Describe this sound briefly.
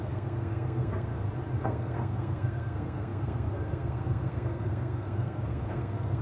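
Heat-pump tumble dryer running, its drum turning with a steady low rumble and occasional light knocks of laundry dropping inside.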